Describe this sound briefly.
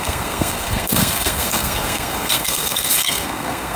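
Small hand trowel scraping and clicking among river pebbles and broken glass.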